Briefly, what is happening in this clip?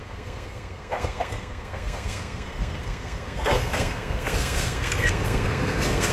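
DD51 twin-engine diesel-hydraulic locomotive approaching and passing close by with a train of passenger coaches.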